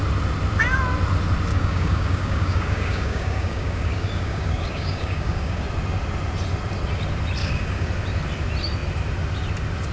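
A young cat meows once, briefly, about a second in, over a steady low hum; faint short high chirps follow later on.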